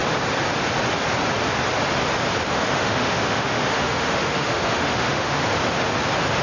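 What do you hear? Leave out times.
Steady rush of a mountain waterfall and river, white water pouring over rocks.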